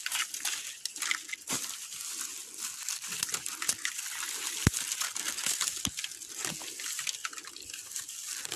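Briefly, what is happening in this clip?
Dry leaf litter, twigs and grass rustling and crackling in many small snaps, from footsteps through undergrowth and dry grass being pulled by a gloved hand.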